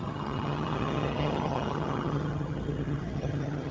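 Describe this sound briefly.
Outdoor road traffic with a steady low rumble.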